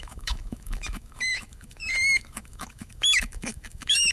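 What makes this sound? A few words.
buffalo calf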